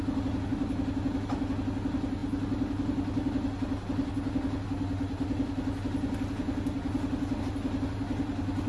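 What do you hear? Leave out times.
Sazgar auto rickshaw engine idling steadily, running after a long winter lay-up.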